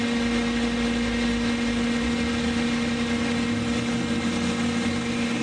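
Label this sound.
car engine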